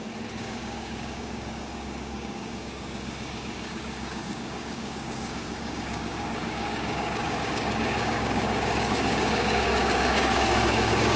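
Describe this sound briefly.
Canadian-built Class M2 diesel locomotive pulling a passenger train away on departure.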